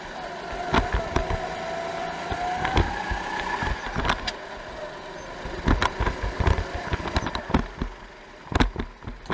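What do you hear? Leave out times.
Go-kart engine heard onboard.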